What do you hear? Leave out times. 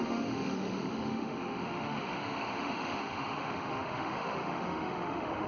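Alstom AS 02 steel-wheeled metro train coming into the station and standing at the platform. It makes a continuous rumble with a low steady hum, and there are two short clicks.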